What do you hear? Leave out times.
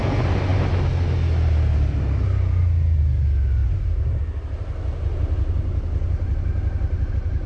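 Suzuki motorcycle riding with wind rush.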